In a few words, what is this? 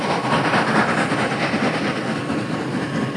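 model train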